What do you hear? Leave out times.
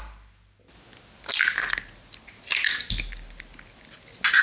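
Flour scraped with a spoon.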